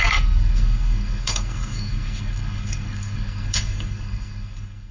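Metal spoons scraping and clicking against each other while scooping batter into frying oil, with two sharp clicks about one and a half and three and a half seconds in, over a faint steady low hum. The sound cuts off just before the end.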